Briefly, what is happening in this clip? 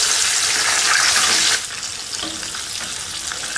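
Whole sea bream deep-frying in hot oil in a pan.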